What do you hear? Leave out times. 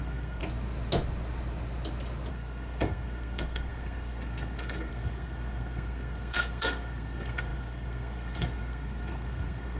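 Scattered light metallic clicks and taps from hands working at a benchtop drill press's chuck and quill.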